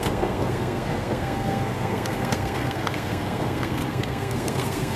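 Steady low hum of a docked Fred. Olsen ferry's engines and machinery, with a few faint clicks.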